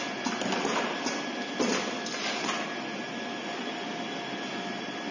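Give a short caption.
Automatic thermocouple welding and crimping machine running: its mechanisms clack in quick clusters of sharp knocks, over a faint steady hum.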